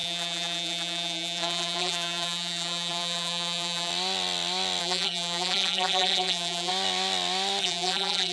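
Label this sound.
chainsaw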